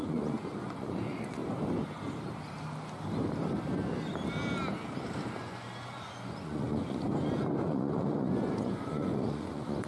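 Wind buffeting the microphone in gusts, strongest about seven and a half seconds in. Faint voices and a few faint bird chirps sound through it.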